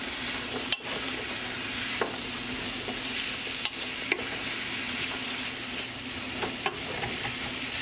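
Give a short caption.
Sliced bell peppers, onions and broccoli sizzling in oil in a large aluminium pot while a wooden spoon stirs them, with scattered sharp clicks of the spoon against the pot.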